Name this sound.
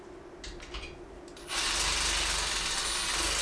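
impact driver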